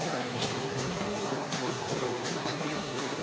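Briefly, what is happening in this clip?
Machinery of a truck-mounted borewell pipe-lifting rig running steadily, with frequent metallic clicks and rattles as the column pipe is handled in the well casing.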